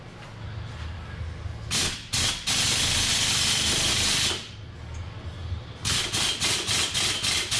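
Impact wrench on the pinion nut of a Chevy 8.6 rear end: two short bursts, then a steady hissing run of about two seconds, then a string of quick trigger bursts, about three a second, near the end. It is running the nut down on the pinion flange to crush the crush sleeve and preload the pinion bearings.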